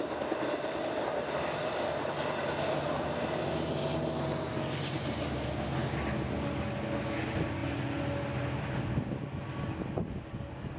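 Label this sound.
train horn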